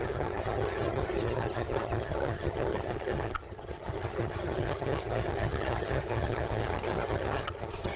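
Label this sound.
whistle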